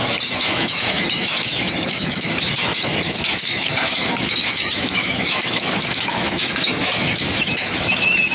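Industrial crushing machine breaking up scrap: dense, continuous clattering and cracking of material being crushed, over a steady mechanical rumble. A high metallic squeal starts near the end.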